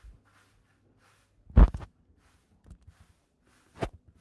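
A loud, short breath blown close to the microphone about two seconds in, and a shorter, weaker one near the end.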